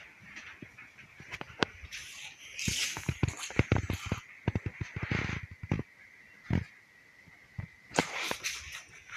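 Irregular clicks, knocks and rustling from someone moving about and handling things, busiest in the middle and again near the end, with a faint steady high whine underneath.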